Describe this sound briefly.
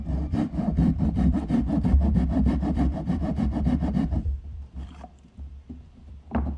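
Hand saw cutting into a block of light-coloured wood in fast, even strokes.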